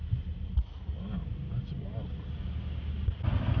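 Low, steady rumble of a car heard from inside the cabin, with two sharp knocks, one about a second in and one near the end.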